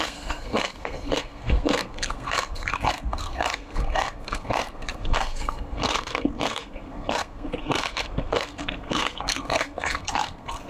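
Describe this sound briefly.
Close-up chewing and crunching of frozen shaved ice with passion fruit: a quick, uneven run of crisp crunches as the ice is ground between the teeth.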